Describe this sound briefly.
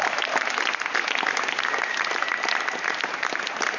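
A large audience applauding: a dense, steady patter of many hands clapping.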